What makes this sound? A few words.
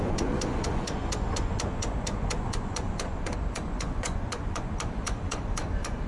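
motorcycle wheel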